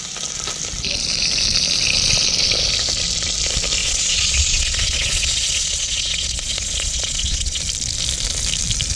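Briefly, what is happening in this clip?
Beef olives searing in hot oil in a cast iron cauldron over a wood-burning stove.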